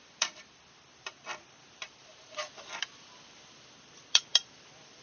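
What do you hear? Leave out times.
Steel ladle clinking against a steel cooking pot and a glass bowl while foam is skimmed off simmering mutton.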